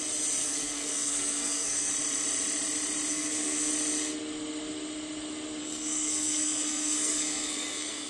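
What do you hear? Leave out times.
Wood lathe running with a steady motor hum while a tool is held against the spinning wood in a series of passes, each pass adding a hiss that stops when the tool is lifted off.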